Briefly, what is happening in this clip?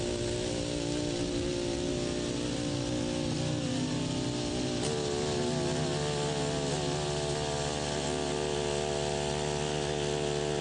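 A walk-behind motor tiller (motoblock) runs under load while its tines churn the soil.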